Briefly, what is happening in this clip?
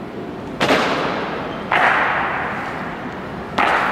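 Three sharp, loud stamps of the honor guards' drill boots on a marble floor.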